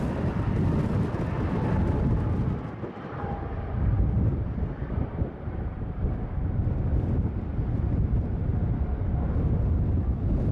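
Airbus A350's Rolls-Royce Trent XWB turbofan engines running loud as the airliner rolls along the runway: a deep rumble with a faint engine whine above it.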